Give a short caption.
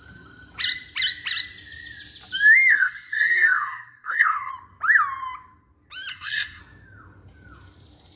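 Black-throated laughingthrush (poksay hongkong) singing in varied phrases.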